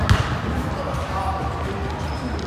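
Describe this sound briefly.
Indoor basketball game.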